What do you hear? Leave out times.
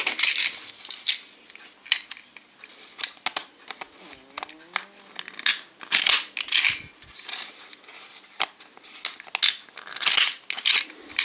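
Paper rustling and handling, with sharp clicks and snaps as a Gachuck paper binder clamps smiley-faced metal clips onto the edge of a small stack of paper.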